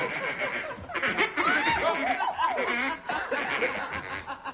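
A group of people laughing, mixed with squawking quacks blown on a duck call.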